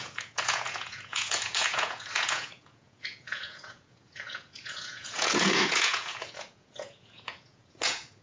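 Someone crunching and chewing Doritos tortilla chips close by, in irregular crackly bursts, loudest about five and a half seconds in.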